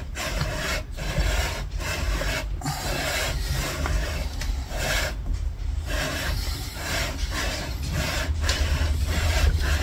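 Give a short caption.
Scope-ring lapping bar slid back and forth through a rifle's scope rings.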